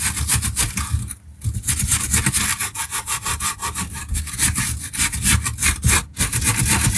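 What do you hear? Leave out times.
Green scouring pad scrubbing the plastic parts of a tabletop water dispenser in soapy water: rapid back-and-forth rubbing strokes.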